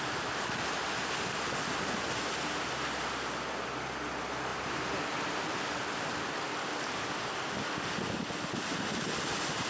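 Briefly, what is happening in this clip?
Wind gusting across the microphone over the steady wash of sea water.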